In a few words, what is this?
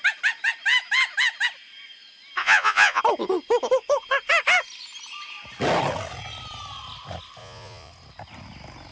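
tiger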